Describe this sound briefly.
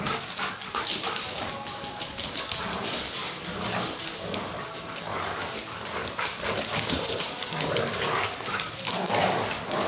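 Several dogs barking and yipping as they play.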